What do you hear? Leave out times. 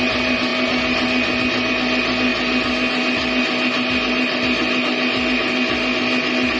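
Electric stand mixer running at a steady speed, its motor giving one unchanging whine as the beater churns a mixture in a stainless steel bowl.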